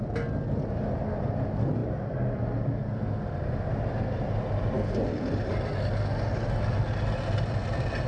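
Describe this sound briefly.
Engines running steadily, their pitch rising and falling now and then, with a few sharp clicks over them.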